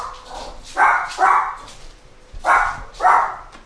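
A dog barking: several short, sharp barks with short pauses between them.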